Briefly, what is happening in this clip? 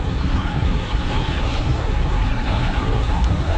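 Steady wind and road noise on the microphone of a bicycle riding through city traffic: a constant low rumble, with a faint whine that slowly rises in pitch.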